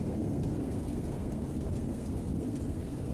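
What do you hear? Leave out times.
Steady heavy rain with rolling thunder.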